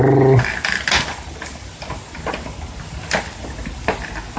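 Sparse, sharp plastic clicks, roughly one a second, as the drum of a plastic toy cement mixer truck is turned by hand to "pour" its load down the chute.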